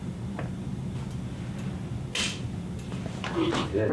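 One sharp click a little over two seconds in, over a faint steady room hum, with a short, weak sound near the end.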